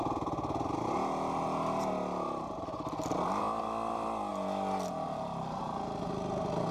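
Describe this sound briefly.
Yamaha WR250F's single-cylinder four-stroke engine, its revs rising and falling over and over as the dirt bike is worked slowly over rocks at low speed.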